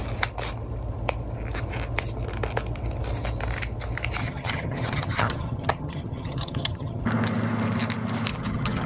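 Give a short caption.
Close handling noises.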